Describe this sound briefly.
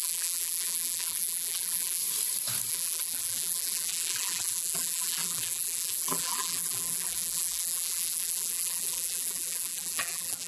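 Sliced onions, green chillies and ginger-garlic paste sizzling in hot oil in a Noxxa cooker's non-stick pot, stirred with a wooden spoon that scrapes and knocks against the pot now and then.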